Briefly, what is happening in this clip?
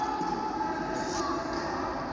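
Badminton rackets hitting a shuttlecock during a rally: a handful of sharp clicks.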